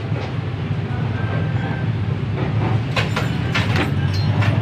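Sharp metallic clicks and clinks of a hand tool working the timing belt auto-tensioner on a Toyota Innova D4D diesel engine, most of them in the second half, over a steady low mechanical hum.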